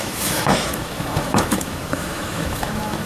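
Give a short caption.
A fingernail picking at a plastic tape seal on a cardboard toy box: a brief crinkle.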